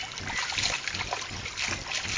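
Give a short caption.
A dog lapping and splashing in shallow muddy pond water.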